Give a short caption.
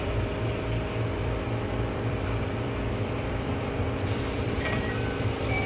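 Keihan 600-series electric railcar running: a steady low rumble of wheels on rail with occasional clunks.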